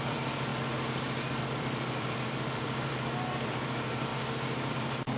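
A fire engine's motor running steadily with a constant hum as it drives the water pump, under a steady rushing noise. There is a brief break in the sound near the end.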